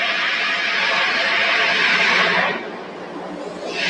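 Steady hiss of the launch control radio loop held open with no voice on it, dropping out a little under three seconds in and returning near the end, just ahead of the next countdown call.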